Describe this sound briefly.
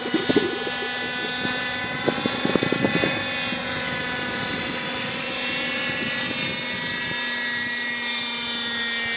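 Hirobo radio-controlled model helicopter flying, its engine and rotor whine rising and falling in pitch as it manoeuvres.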